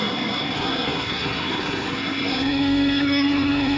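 Classic 4x4 fire truck's engine running under load as the truck drives along, heard from inside the cab. It holds a steady tone that grows stronger about two and a half seconds in.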